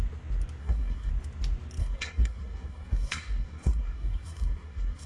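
Sharp metallic clicks and a couple of ringing jingles from a screwdriver and metal parts being worked by hand on an engine. Under them runs a loud, low, rhythmic throb.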